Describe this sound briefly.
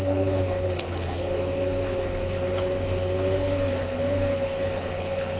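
Komatsu 320 wheel loader's diesel engine, heard from inside the cab, running steadily under load while pushing wood chips up a pile.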